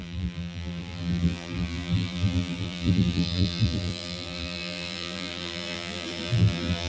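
Twin-engine turboprop plane taxiing, its engines' steady hiss growing louder from about halfway in. Irregular low thumps sit under the first half.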